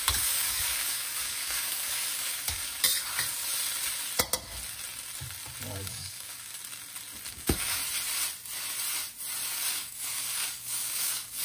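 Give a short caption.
Fried rice sizzling in a steel wok while a spatula stirs and tosses it.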